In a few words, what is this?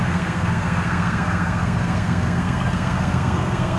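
car engine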